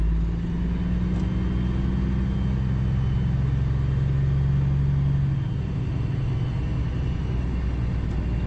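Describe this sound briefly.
Cummins ISX diesel engine of a 2008 Kenworth W900L semi truck running on the road, a steady low drone heard from inside the cab.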